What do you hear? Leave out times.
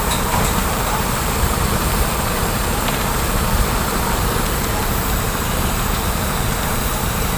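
Diesel construction machinery, the engine of the concrete mixer truck and pump line feeding the pour, running with a steady drone and low rumble.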